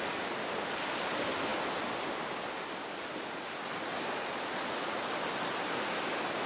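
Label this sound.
ocean waves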